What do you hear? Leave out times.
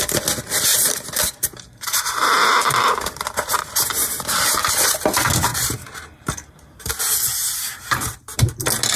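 Styrofoam packaging insert rubbing and scraping as an HO-scale model locomotive is pushed up and out of it by hand, with irregular rustles and small clicks.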